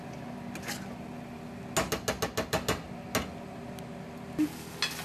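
Beans frying in oil in a stainless-steel pan, with a quick run of about ten sharp metal knocks in the middle as a utensil strikes the pan.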